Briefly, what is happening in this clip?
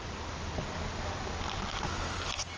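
Pulsed DC TIG arc on steel from a Miller Diversion 165 inverter welder.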